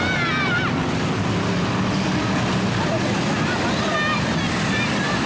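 A field of stock cars racing on a dirt oval, their engines running together in a loud, steady drone. Voices from the grandstand shout over it near the start and again about three and a half seconds in.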